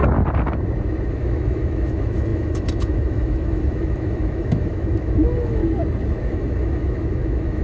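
Blizzard wind blasting the microphone, then suddenly dropping to a steadier low rumble heard from inside a vehicle, with faint wavering whistles of wind around the body.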